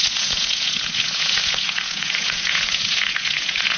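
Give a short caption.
Split quails sizzling as they are laid one after another onto a hot oiled steel disc over a wood fire.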